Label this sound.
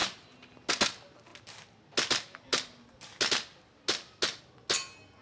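pistol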